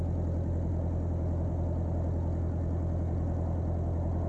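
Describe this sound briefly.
Piper Arrow's piston engine and propeller droning steadily.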